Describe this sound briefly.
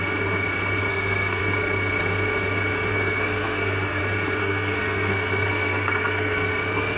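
Kenwood Chef XL stand mixer running, beating eggs into choux dough.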